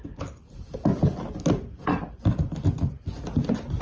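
Packing tape being cut on the last side of a cardboard shipping box: irregular scrapes and sharp taps of the blade and hands against the cardboard.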